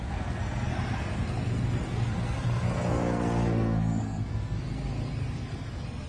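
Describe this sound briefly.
Road traffic heard from a motorcycle moving in the flow: engines running with a steady road noise.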